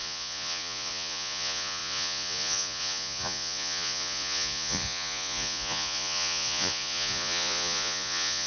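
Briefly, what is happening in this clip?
Rice and chopped vegetables sizzling in hot olive oil in a metal pan while being stirred with a spatula, which knocks and scrapes against the pan now and then.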